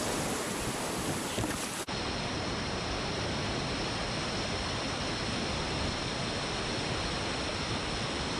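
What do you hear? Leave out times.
Loud rushing whitewater of creek rapids and falls, a steady dense noise.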